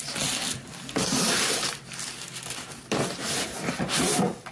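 Packaging being handled: bubble wrap crinkling and a cardboard shipping box rustling as the package is opened, in several separate bursts.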